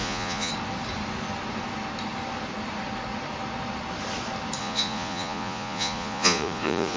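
Scattered metallic clinks and ticks of a socket wrench and an adjustable wrench being set against the bolt and hex shaft of a snowblower's friction-wheel drive, with the sharpest clinks in the second half, over a faint steady hum.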